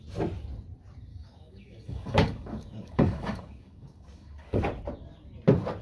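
Sow on heat nosing and pushing her snout against a wooden pen partition: a series of short knocks and rattles from the boards, about half a dozen, closer together near the end.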